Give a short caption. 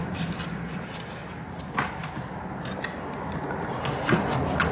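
Scattered small clicks and taps of fingers and a small tool working a cable into place inside an opened laptop's plastic chassis. A few sharper clicks stand out.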